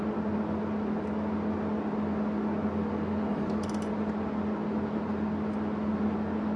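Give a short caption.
A steady mechanical hum fills the background.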